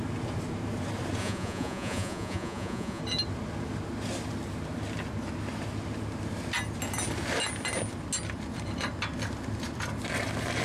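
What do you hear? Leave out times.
A steady low mechanical hum throughout, with scattered light metal clinks and scrapes as a hose clamp and oxygen sensor socket are worked onto the rear oxygen sensor on the exhaust pipe.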